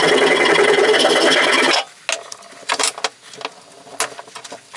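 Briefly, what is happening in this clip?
A hand file rasping back and forth across wooden handle scales clamped in a bench vise, in quick steady strokes.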